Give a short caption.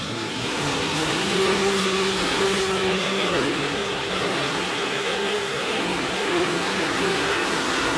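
Two-wheel-drive pulling truck's engine at full throttle hauling the weighted sled down the track.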